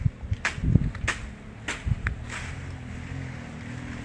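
A distant motor vehicle's engine running with a steady low hum, rising in about two and a half seconds in, heard from the mountain above the road. Before it come a few sharp clicks and low thumps.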